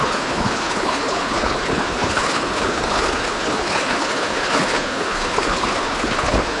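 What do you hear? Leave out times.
River water rushing steadily, a constant flowing noise of the current, with a few short low thumps on the microphone.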